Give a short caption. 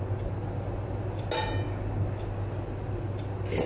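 Two metal forks clinking and scraping against a ceramic plate as they pull mozzarella apart.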